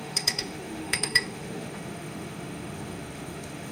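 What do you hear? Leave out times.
A spoon knocking against a small glass bowl.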